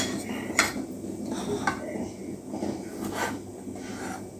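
Kitchen knife cutting grapes on a plastic cutting board: several short, sharp clicks and taps as the blade meets the board and the fruit is handled.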